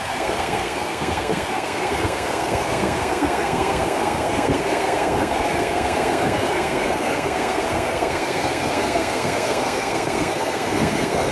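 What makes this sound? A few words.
surf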